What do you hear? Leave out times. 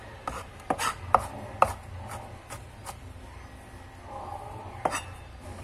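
Chef's knife mincing garlic on a plastic cutting board.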